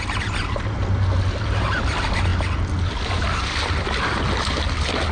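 Hooked bass splashing and thrashing at the pond's surface as it is reeled in toward the bank, the splashing heaviest in the second half, over a steady low wind rumble on the microphone.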